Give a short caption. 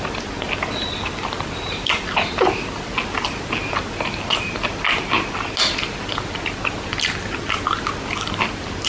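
Close-miked eating: mouth chewing with irregular crisp, crunchy bites of crusty baguette and cheese.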